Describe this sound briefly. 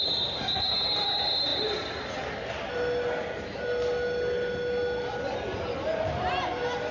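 Sounds of an indoor basketball game in a gym: a basketball bouncing amid people's voices.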